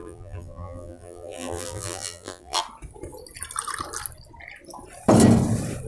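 Water poured from a steel jug in short spells, splashing into a small glass beaker to rinse out the last traces of dissolved oxalic acid, with a light click partway through. About five seconds in comes a sharp knock, the loudest sound, as the jug is set down on the table.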